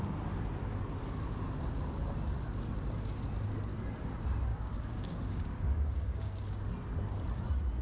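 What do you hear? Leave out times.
Riding noise from a BMX bike on paved city streets: a steady low rumble of wind and tyres, with road traffic and people's voices in the background.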